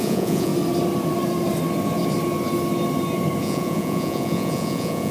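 Gautrain electric multiple unit heard from inside the carriage as it slows into a station: a steady running rumble with a low hum and a motor whine that sinks a little in pitch as the train brakes.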